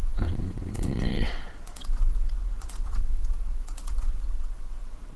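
Computer keyboard keystrokes and mouse clicks tapping out 3D-modelling shortcuts (extrude, axis lock, scale), irregular single clicks over a steady low hum.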